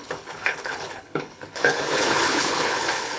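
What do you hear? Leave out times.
Beef pieces frying in a stainless steel pot, stirred with a wooden spatula: scattered knocks and scrapes of the spatula against the pot.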